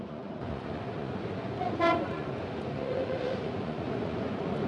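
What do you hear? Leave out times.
Washington Metro electric train running, a steady rumble with a humming tone.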